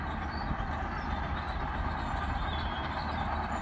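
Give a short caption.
Shantui crawler bulldozer working: its diesel engine running steadily under load, with scattered short squeaks from its steel tracks.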